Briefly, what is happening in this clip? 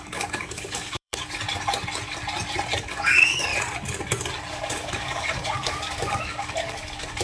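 Wire whisk stirring chocolate pastry cream in a stainless steel saucepan, its wires scraping and clicking rapidly against the metal.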